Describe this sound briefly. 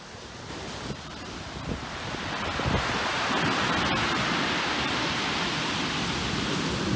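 Sea surf breaking and white water washing up the beach, with wind gusting on the microphone in bursts.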